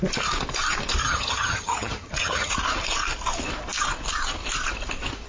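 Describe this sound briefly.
Frozen white ice being bitten and chewed close to the microphone.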